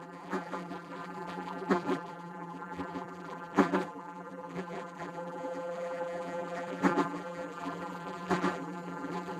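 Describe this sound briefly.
Chichibu Railway express train running, heard from the driver's cab.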